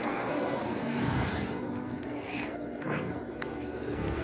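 Industrial sewing machine's motor humming steadily while idle, not stitching, with a few light clicks from about one and a half seconds in as parts are handled at the needle plate.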